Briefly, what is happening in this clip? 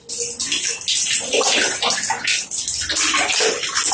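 Water splashing in a shallow plastic basin as a baby slaps and paddles it with its hands, in a run of quick, irregular splashes.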